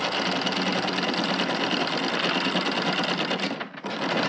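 Boat's anchor windlass running, hauling the anchor chain in over the bow roller with a fast steady clatter of links. It stops briefly near the end and starts again as the anchor nears the surface.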